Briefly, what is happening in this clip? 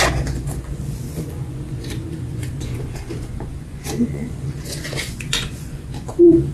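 Flashcards and their paper and plastic wrapping rustling and crinkling as a new pack is opened and handled, in irregular bursts.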